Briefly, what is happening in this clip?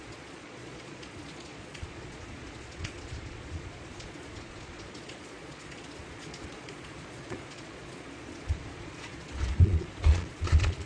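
Steady rain falling.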